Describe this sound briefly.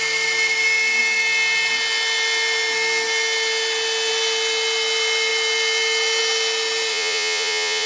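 X-Carve CNC router spindle running with a steady high whine as it routes half-inch MDF, with a lower tone that rises and falls as the machine moves.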